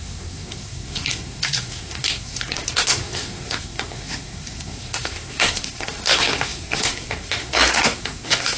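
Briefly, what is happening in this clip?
Clear plastic vacuum-pack film crinkling and tearing as a knife slits it and hands peel it off a steak on a tray.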